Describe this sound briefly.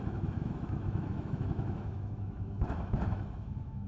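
Fireworks going off in a dense, continuous barrage of low bangs and crackling.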